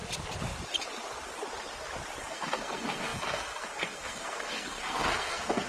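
Shallow river water rippling and splashing, with many small irregular splashes and sloshes. A low wind rumble on the microphone is heard for about the first second.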